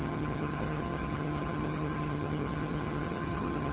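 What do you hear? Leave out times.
CNC lathe cutting a spinning workpiece under flood coolant: steady machine noise with a high whine held throughout.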